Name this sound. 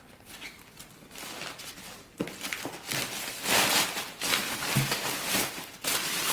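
shopping bag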